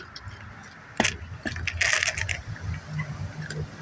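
A raccoon eating dry cat kibble off a concrete floor: scattered small clicks and crunches of the kibble, with a louder click a little over a second in and a brief rattling rustle about two seconds in.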